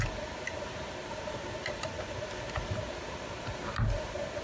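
Light clicks and taps of hands handling a phone's midframe and glue tube on a silicone repair mat, a few scattered clicks, with one louder knock about four seconds in.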